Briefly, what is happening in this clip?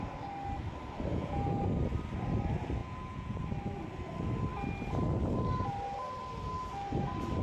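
Wind buffeting the microphone in gusts. Behind it, a two-note tone alternates between a higher and a lower pitch in short, uneven steps.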